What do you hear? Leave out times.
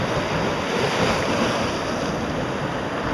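Small sea waves breaking and washing in foam over a flat rock shelf.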